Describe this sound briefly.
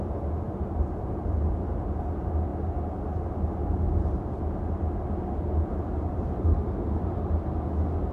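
Steady low rumble of tyres and road noise heard inside the cabin of a Mercedes-Benz EQC electric SUV driving on the road.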